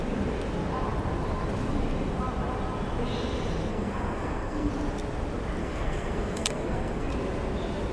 Brighton railway station concourse, atmosphere, enter through barriers and walk to the front carriage of the 14:50 London bound train on platform 4.